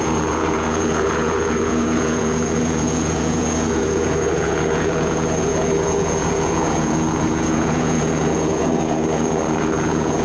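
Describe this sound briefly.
Eurocopter EC665 Tiger attack helicopter flying low and slow into a hover, its rotor beating steadily under a high turbine whine.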